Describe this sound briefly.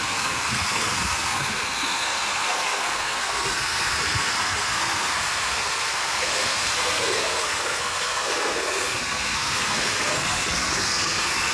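Small waves washing onto a flat shallow beach: a steady hiss of surf.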